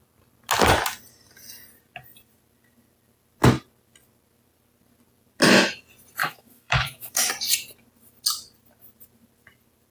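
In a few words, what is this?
typing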